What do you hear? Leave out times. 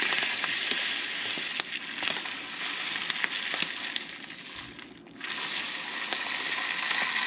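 Dry long-grain rice being poured from its bag into a measuring cup and into a crock pot, a steady rattling hiss. It comes in two long pours, one per cup.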